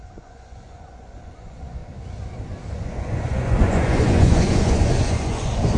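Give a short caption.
A JR Freight EH500 electric locomotive hauling a long container freight train passes slowly.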